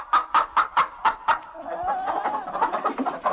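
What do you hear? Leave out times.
Laughter.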